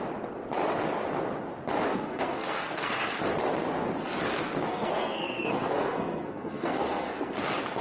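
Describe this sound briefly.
Many aerial fireworks going off overhead: a near-continuous run of bangs and crackling, with a few short whistles falling in pitch.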